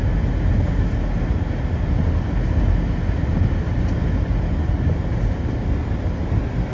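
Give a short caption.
Steady low rumble of a car's engine and tyres heard from inside the cabin while driving.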